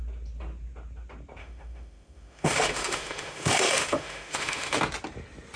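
Footsteps crunching and scraping over plaster debris and torn wallpaper on a wrecked floor, starting about two and a half seconds in, with one sharp loud crunch near the middle. A faint low rumble and a few light ticks come before.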